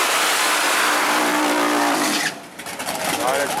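A car engine running hard at high revs under a loud rushing noise; its pitch falls just before the sound cuts off abruptly about halfway through.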